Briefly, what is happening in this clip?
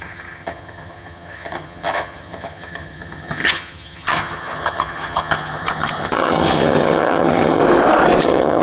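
Skateboard wheels rolling over rough asphalt.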